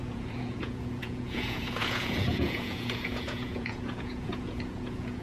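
A person biting into and chewing a fast-food chicken sandwich: a sharp click at the start, soft scattered mouth clicks, and a louder stretch of chewing about one and a half to two and a half seconds in, over a steady low hum.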